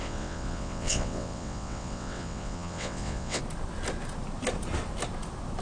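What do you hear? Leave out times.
Scattered light clicks and ticks at an uneven pace from hands working on the motorcycle brake system during bleeding.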